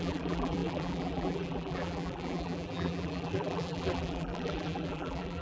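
New York City subway train running past the platform with a steady loud rumble and wheel clatter over the rail joints. A thin high-pitched tone, a wheel squeal or motor whine, comes in near the end.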